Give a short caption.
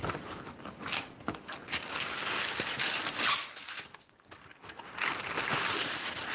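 A sheet of baking paper pulled from its box and torn off, crinkling and rustling in two long stretches.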